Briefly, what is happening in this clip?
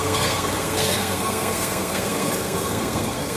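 TM-700 envelope window-patching machine running: a steady mechanical clatter with a faint steady whine.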